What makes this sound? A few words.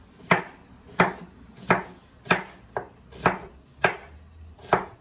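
knife chopping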